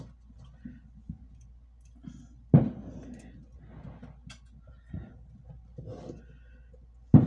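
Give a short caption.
Pliers tearing the nickel strip off the cells of an LG MH1 lithium battery pack, a run of sharp metal-and-plastic clicks and snaps.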